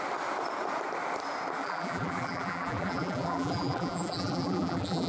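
Basketball game on an indoor court: a ball thumping on the floor and short high sneaker squeaks, over the general noise of the hall.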